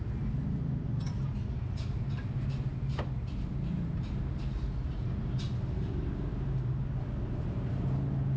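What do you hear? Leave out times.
Cleaver chopping meat on a wooden block.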